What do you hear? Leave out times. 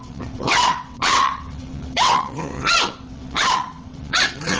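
Pembroke Welsh Corgi puppy barking at a switched-off electric massager.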